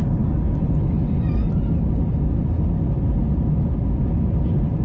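Airbus A320 cabin noise during the climb after takeoff: the engines at climb power and the rushing airflow make a steady, loud low rumble inside the cabin, with a faint steady hum on top.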